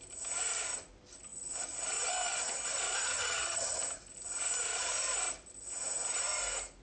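Electric hydraulic pump of a 1:14 RC skid steer loader whining in four bursts of a second or more, with a thin steady high whistle on top, as the lift arms are lowered and the bucket is tilted.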